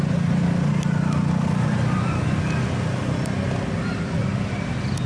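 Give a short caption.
A steady low rumble with a few sharp clicks scattered through it.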